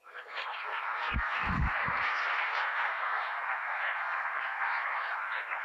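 Audience applauding at the end of a talk, faint and steady, with a few brief low thumps about one and a half seconds in.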